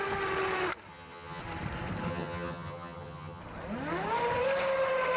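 RC carbon-fibre catamaran racing boat's motor whining at speed. The pitch drops and the sound cuts off suddenly about half a second in; after a quieter stretch of water and wind noise, the whine rises again near the end and holds steady.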